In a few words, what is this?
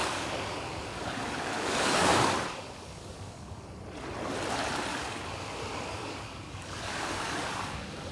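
ocean waves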